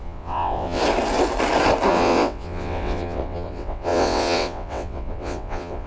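Rice noodles slurped up from a bowl of soup, in two long loud slurps, one about a second in and one about four seconds in, with wet chewing clicks between them.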